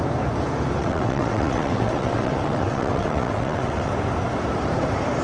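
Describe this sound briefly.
Steady, even rumbling noise of motor vehicles running, with no distinct events standing out.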